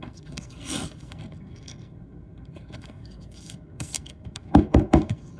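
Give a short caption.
Hands handling trading cards and a rigid clear plastic card holder: scattered light scrapes and plastic clicks.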